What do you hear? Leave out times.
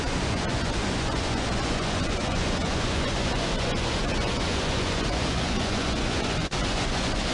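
Steady rushing of water from a creek's cascades and small waterfalls flowing through a rock gorge.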